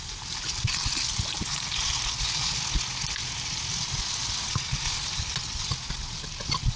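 Pieces of peel frying in a pan with a steady sizzle, and several sharp clicks of a metal spoon against the pan as grated tomato is spooned in.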